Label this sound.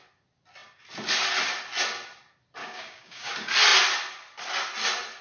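trowel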